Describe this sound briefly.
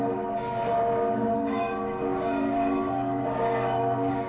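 Church bells pealing.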